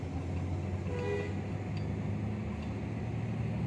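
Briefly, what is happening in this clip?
Steady low background rumble with a few sharp metal clinks of hand tools against the steel ram and base of a hydraulic bottle jack.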